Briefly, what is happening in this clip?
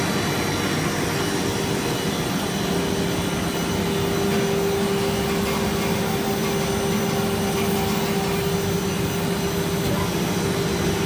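Steady mechanical drone of a running PVC sheet extrusion line: the drive motors and machinery of the extruder and roller stands.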